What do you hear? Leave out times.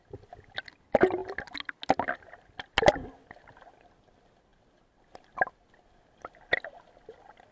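Underwater sound picked up by an action camera in its waterproof housing: muffled gurgling and sloshing water with many irregular sharp clicks and knocks as the swimmer holding it moves.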